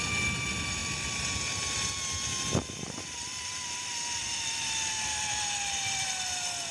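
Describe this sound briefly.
Zip-line trolley pulleys whining along a steel cable, with wind rushing over the microphone. The whine rises in pitch as the rider picks up speed.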